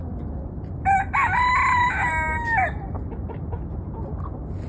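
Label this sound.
rooster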